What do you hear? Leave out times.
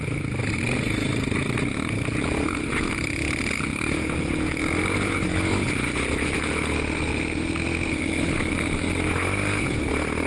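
Yamaha Raptor quad's single-cylinder engine heard from the rider's seat.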